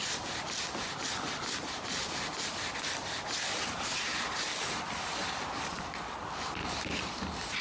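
Cloth rubbing metal polish onto a brass door handle by hand: repeated soft, scratchy strokes. A couple of light knocks come near the end.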